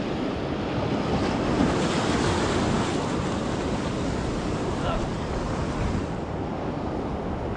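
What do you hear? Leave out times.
Ocean surf breaking and washing over the rocks of a jetty, a steady rushing wash, with wind buffeting the microphone.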